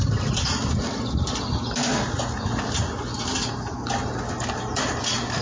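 Wire quail cage being handled: irregular metallic clicks and rattles as the cage door is worked open and hooked up, with the sharpest click about two seconds in.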